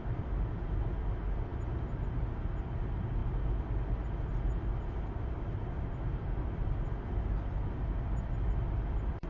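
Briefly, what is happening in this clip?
Steady low road and engine rumble heard from inside the cabin of a Maruti Suzuki Baleno being driven.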